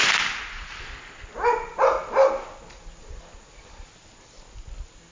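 A single sharp bang that rings out briefly, then three short calls close together about two seconds in.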